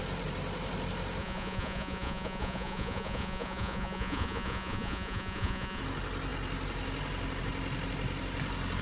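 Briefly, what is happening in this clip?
Semi-truck diesel engine idling steadily.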